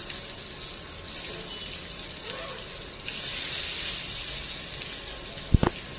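Vegetables sizzling in a hot wok, the hiss rising about three seconds in as more are scraped in from a cutting board. Two sharp knocks near the end.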